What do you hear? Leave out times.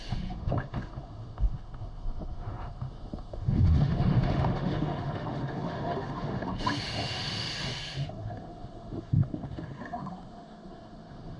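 A scuba diver breathing through a demand regulator underwater.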